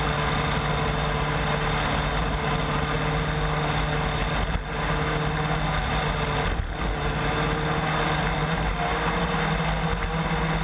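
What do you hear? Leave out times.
Onboard sound of a Legends race car's motorcycle-derived four-cylinder engine running at steady high revs with wind and road noise.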